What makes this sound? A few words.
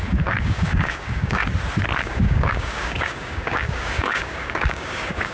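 footsteps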